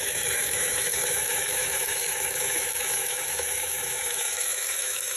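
Chopped red onions sizzling steadily in hot mustard oil in an aluminium pressure cooker as they are poured in.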